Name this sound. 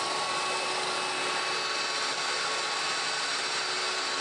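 vacuum cleaner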